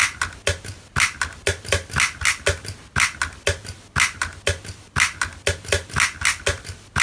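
Solenoid-driven toys playing a looped MIDI rhythm: a clapping toy's inflatable hands snapping together and a robot's stick striking a small drum. The result is sharp taps at about four a second, with a short pause now and then as the pattern repeats.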